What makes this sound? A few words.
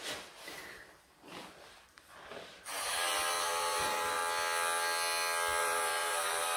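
pet clippers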